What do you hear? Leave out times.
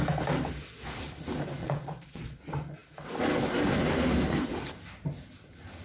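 Hands fitting a blowtorch's green handle over its brass fitting: irregular rubbing, scraping and light clinks of metal parts, with a couple of sharper clicks.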